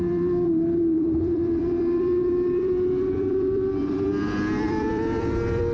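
Big motorcycle's engine running at high revs, a steady high-pitched tone held through a bend that dips slightly about half a second in and climbs again near the end, with wind rush underneath.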